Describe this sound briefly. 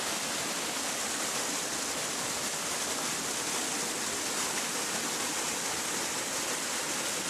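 Floodwater rushing steadily past in a swollen, storm-fed creek: a loud, unbroken wash of fast-moving water.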